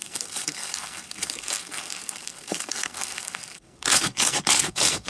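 Slime being worked by hand: a fine, steady crackling for about four seconds, then a run of loud, separate crunchy squishes as hands press down on white bead-filled crunchy slime.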